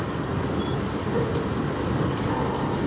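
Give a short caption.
Freight cars of a CN mixed freight train rolling past.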